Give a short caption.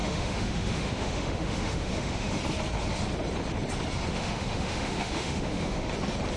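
Passenger train running along the track, heard from a coach window: a steady loud rumble of wheels on rail with clickety-clack over the rail joints.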